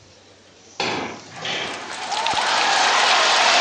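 Starting gun cracking once about a second in, out of a hushed stadium, to start a 100 m sprint. It is followed by a stadium crowd's cheering that swells steadily as the race gets under way.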